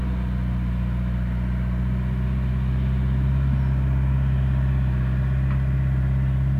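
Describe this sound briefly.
Tractor engine running with a steady low drone that shifts in pitch and level a couple of times as it works across a steep hillside.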